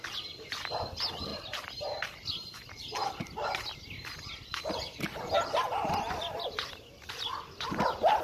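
Dogs barking repeatedly in short, sharp barks, getting louder near the end.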